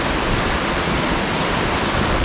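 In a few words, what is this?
songbird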